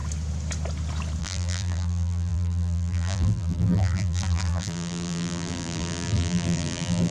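Hands sloshing and splashing in shallow muddy water and mud while feeling for fish, with a cluster of sharper splashes about three and a half to four and a half seconds in, over a steady low hum.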